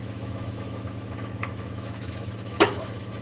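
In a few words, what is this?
pressure cooker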